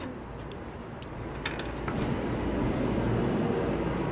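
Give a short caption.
A pigeon cooing, with a few light taps of a marker and ruler on cardboard.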